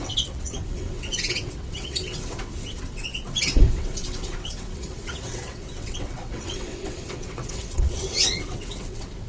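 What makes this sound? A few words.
canary chick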